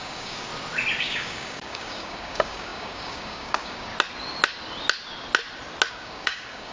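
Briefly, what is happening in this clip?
Outdoor ambience with a few short bird chirps for the first two-thirds.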